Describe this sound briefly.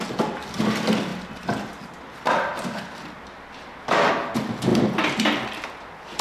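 Irregular hard knocks and clatter on wood, about nine in all.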